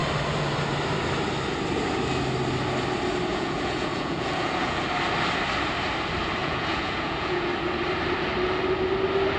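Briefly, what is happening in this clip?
Airbus A330-200 jet engines on final approach and landing: a steady rushing jet noise with a faint whine.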